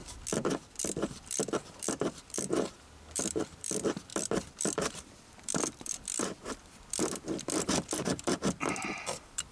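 Ratchet wrench with a 13 mm socket clicking in quick, irregular runs as it undoes a bolt on a gearbox's gear-selector housing.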